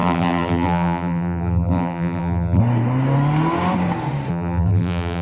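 Modified Maruti Gypsy's engine revving hard in repeated surges, the pitch sagging and then climbing again each second or so, as its rear wheels spin in the mud on a climb.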